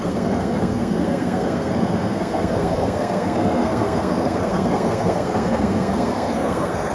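10.25-inch gauge battery-electric miniature locomotive, driven by two 10 kW motors, running steadily along the track: an even rumble of wheels on rail, with no clear motor whine.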